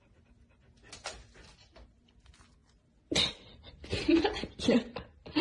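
Small dog yapping: four or five short, sharp barks in quick succession, starting about three and a half seconds in.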